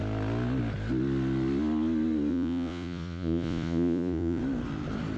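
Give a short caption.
2025 KTM 450 SX-F's single-cylinder four-stroke engine being ridden hard, heard from the rider's seat. The revs climb and fall again and again as the throttle is opened and closed, with sudden drops in level where the throttle is snapped shut.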